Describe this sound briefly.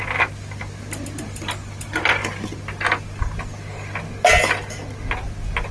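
Perplexus Rebel maze sphere turned in the hands, its small steel ball rolling and clicking against the plastic tracks inside the clear shell: irregular ticks.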